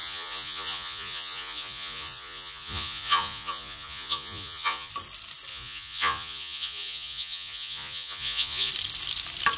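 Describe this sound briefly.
Onion, green chillies and whole spices sizzling in butter and oil in a metal pot: a steady frying hiss. A utensil stirring them knocks against the pot now and then.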